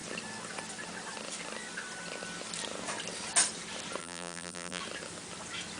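Cat purring softly and steadily, with one sharp click about three and a half seconds in.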